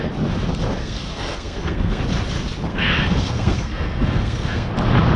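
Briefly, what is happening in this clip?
Wind rushing over the microphone and skis sliding and scraping on snow during a fast run down a steep chute. The rush is continuous.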